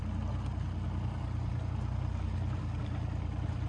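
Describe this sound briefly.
Boat motor running steadily under way, a low hum with water rushing and gurgling along the hull.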